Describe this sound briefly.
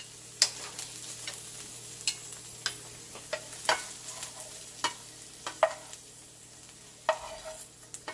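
Wooden spatula scraping and knocking against a nonstick frying pan as fried okra is pushed out onto a plate, over a faint sizzle of hot oil.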